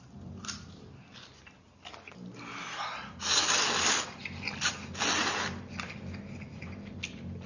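A person slurping noodles from a bowl: a long loud slurp about three seconds in and a shorter one about five seconds in, with chewing in between.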